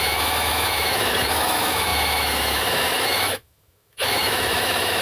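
Handheld electric drill running with an 8.5 mm bit, boring a pilot hole into an aluminium billet, its motor whine wavering under load. The sound breaks off for about half a second around three seconds in, then carries on.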